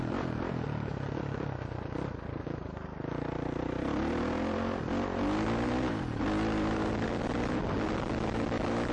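KTM 450 four-stroke dirt bike engine running under the rider on a dirt trail, heard from a helmet camera. The throttle eases off about two seconds in, then the engine pulls harder, its revs rising and falling a couple of times before settling into a steady run.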